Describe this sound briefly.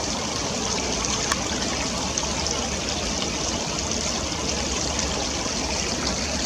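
Shallow stream trickling steadily over rocks.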